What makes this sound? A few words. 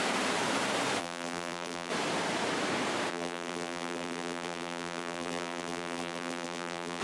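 waterfall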